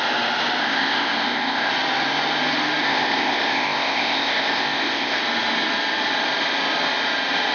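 Renault Megane 1.5 dCi four-cylinder turbodiesel running on a chassis dynamometer during a power test: a steady, loud rushing of the front tyres on the rollers and the large cooling fans, with a faint engine note underneath.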